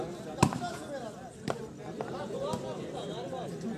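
A volleyball being hit during a rally: two sharp slaps about a second apart, with a few weaker hits later, over faint voices in the background.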